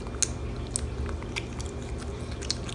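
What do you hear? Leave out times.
Capuchin monkey chewing cake: faint, scattered short clicks over a low steady hum.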